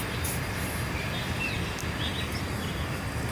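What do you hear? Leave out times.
Steady outdoor background noise with a low rumble, and faint bird chirps here and there.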